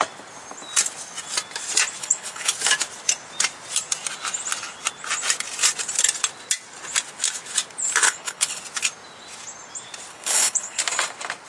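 Irregular light clicks and clinks of small metal cook-kit pieces being handled, fitted together and set down on a table, with a brief lull about eight and a half seconds in.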